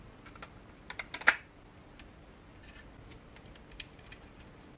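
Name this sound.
screwdriver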